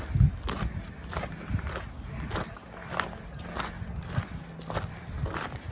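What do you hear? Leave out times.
Footsteps crunching on a gravel road at a steady walking pace.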